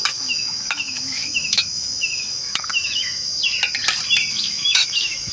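Stainless-steel ladle clinking against a steel pot and small steel bowls as curry is served out, sharp clinks every second or so. Behind it, a steady high buzz of insects and short bird chirps repeating.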